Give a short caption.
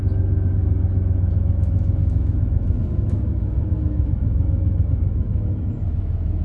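Steady low rumble of a moving road vehicle, with faint whining tones that slowly rise and fall in pitch.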